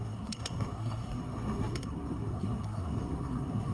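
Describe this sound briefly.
A moving bicycle as heard from a handlebar-mounted camera: a steady rumble of tyres, road and wind, with the bike rattling and giving scattered clicks and knocks as it rolls over the pavement.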